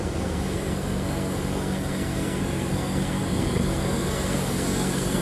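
Forklift engine running with a steady low hum over a bed of dockside noise; the hum sets in about half a second in and fades out shortly before the end.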